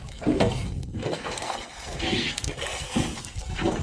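Wind buffeting the microphone over water lapping and splashing, as a hooked drum thrashes at the surface beside the boat.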